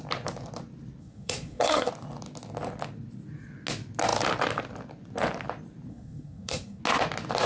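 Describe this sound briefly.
Doms white dustless chalk sticks clattering and clinking against one another as a hand stirs and scoops through a heap of them in a plastic tub. The clatter comes in bursts.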